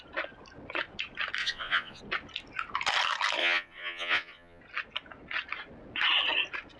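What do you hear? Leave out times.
Crisp pani puri shells crunching as they are bitten and chewed, with wet chewing and small clicks in between.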